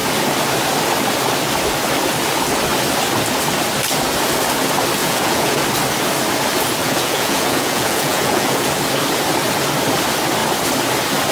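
Steady rush of running water from a stream or small waterfall, even and unchanging, with one brief tick about four seconds in.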